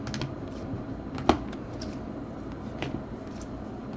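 Rigid plastic top-loader card holders clicking against each other as a stack of trading cards is sorted by hand: a few scattered sharp clicks, the loudest about one and a half seconds in.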